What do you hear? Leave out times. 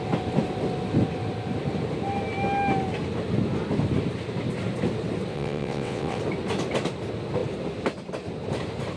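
Passenger train running, heard from an open door or window of the coach: steady rumble and clickety-clack of the wheels over the rail joints.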